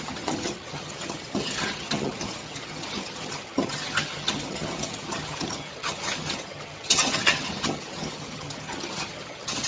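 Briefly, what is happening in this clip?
A metal spatula scraping and clinking against a steel kadai as fried fish pieces are stirred into hot spiced oil and masala for fish pickle, in irregular strokes.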